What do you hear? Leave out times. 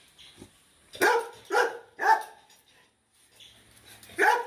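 Dog barking in two bursts.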